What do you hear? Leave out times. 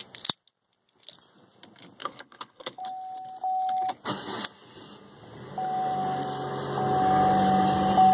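Car keys jangling with scattered clicks and rattles of handling inside the car.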